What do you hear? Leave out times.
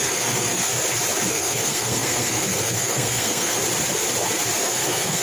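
Steady rushing of water running behind a frozen waterfall's curtain of ice, with one or two faint ticks.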